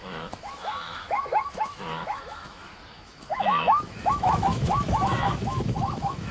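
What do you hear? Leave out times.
Plains zebras calling in alarm.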